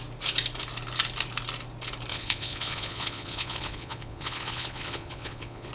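Clear plastic packet crinkling and rustling in the hands as it is opened: a run of irregular crackles that thins out near the end.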